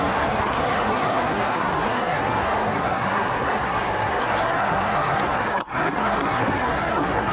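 Steady rush of water and wind around a small electric boat under way on a trolling motor. The sound briefly drops out a few times in the last few seconds.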